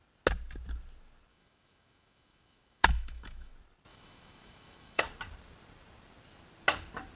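Splitting axe striking firewood rounds four times, each a sharp crack of the blade going into the wood, followed by a few smaller knocks.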